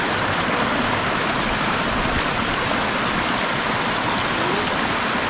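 Shallow mountain river flowing steadily over stones.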